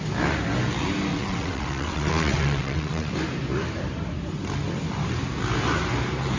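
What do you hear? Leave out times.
Dirt bike engines running hard on an arenacross track, revving up and down again and again.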